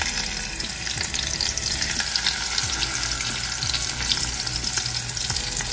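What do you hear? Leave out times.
Breaded small whole fish frying in shallow hot oil in a nonstick pan.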